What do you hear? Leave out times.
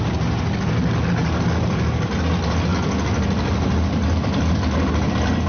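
Two drag cars, a first-generation Camaro and a Fox-body Mustang, accelerating hard away down the strip, their engine pitch rising and fading.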